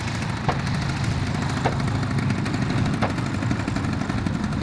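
Large petrol engine of a 50%-scale clipped wing Piper Cub RC plane, throttled back to idle for landing and touchdown on grass, running steadily. A short sharp tick sounds about once a second.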